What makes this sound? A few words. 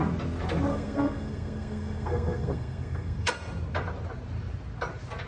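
container door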